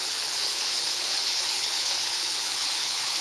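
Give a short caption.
Go-kart engines running steadily under a constant hiss.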